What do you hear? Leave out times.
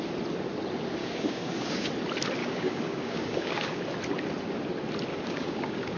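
Small waves slapping and lapping against a kayak's hull over choppy water, with a steady rush of wind and scattered short splashes.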